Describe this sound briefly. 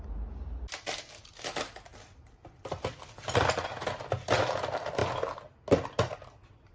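Ice cubes scooped with a plastic scoop from a plastic ice bin and dropped into a clear plastic cup.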